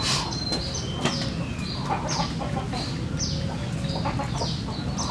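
Chickens clucking, with a run of short, high calls that fall in pitch, one or two a second, over a steady low background hum.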